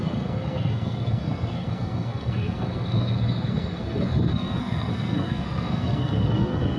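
Steady street traffic noise: motorcycle and other vehicle engines running on a waterlogged road, a continuous low rumble.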